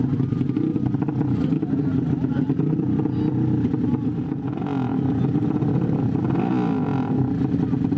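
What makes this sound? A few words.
motorcycle engine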